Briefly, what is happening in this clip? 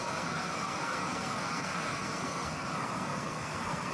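JCB 3DX backhoe loader's diesel engine running steadily under load as the backhoe arm digs and dumps soil.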